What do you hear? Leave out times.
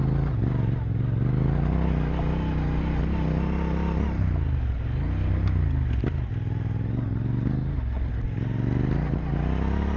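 Yamaha Ténéré 700's parallel-twin engine running under load while riding off-road, its revs rising and falling again and again with the throttle.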